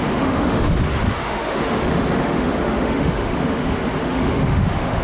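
Surf breaking and washing up the beach, with wind gusting on the microphone.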